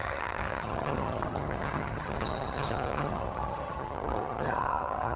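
Basketball play in a sports hall: a ball bouncing on the court and short high sneaker squeaks, over a steady reverberant hall noise.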